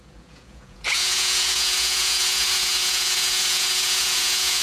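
Unbranded cordless hammer drill switched on about a second in and run free with no load at full speed in high gear, a steady whine at about 1,700 rpm.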